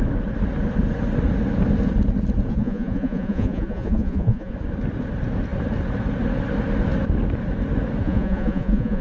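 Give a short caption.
Steady wind rushing over a bicycle-mounted camera's microphone at racing speed, about 29 mph, mixed with road and tyre noise, continuous and loud throughout.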